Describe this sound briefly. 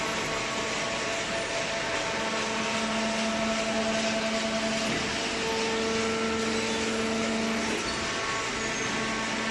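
Hydraulic cardboard baler running: its electric motor and hydraulic pump give a steady hum and drone over a wash of machine noise, the drone swelling slightly now and then.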